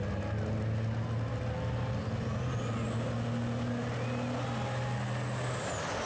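Two pickup trucks accelerating hard down a dirt drag strip. A steady engine drone carries a high whine that rises and then falls over the middle seconds, and the drone drops away near the end as the trucks pass.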